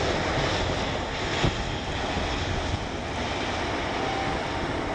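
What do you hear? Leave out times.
Boeing E-6B Mercury's four CFM56 turbofan jet engines on the landing rollout.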